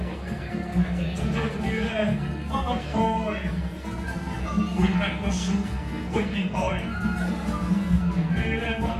Classroom, Cluj-Napoca, Romania - (-196) Folk performance
Recording from a street-level window of a performance or rehearsal in a classroom at basement level.
Cluj, România, 31 May